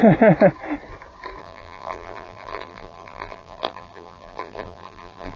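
A brief loud pitched call of a few quick falling notes right at the start. After it comes the faint crunch and scattered clicking of bicycle tyres rolling over a leaf-strewn dirt path.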